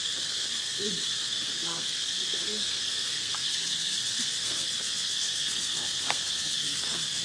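Steady insect chorus outdoors, a continuous high-pitched buzzing. A few faint, short, wavering calls sound now and then underneath it.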